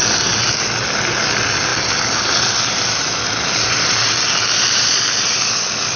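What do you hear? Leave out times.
Strips of homemade bacon sizzling on a hot, butter-greased flat-top griddle.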